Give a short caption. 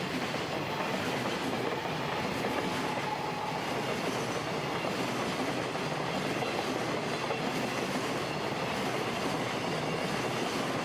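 Freight train of container flat wagons rolling past at close range.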